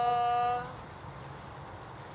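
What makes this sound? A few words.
singing voice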